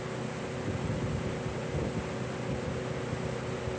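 Pontoon boat's motor running steadily at speed, a constant hum under the rush of wind on the microphone.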